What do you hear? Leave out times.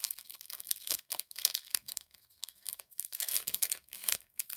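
A hockey card pack's wrapper being torn open and crinkled by hand.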